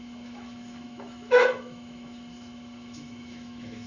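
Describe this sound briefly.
Electric potter's wheel motor humming steadily as it spins while clay is being centered.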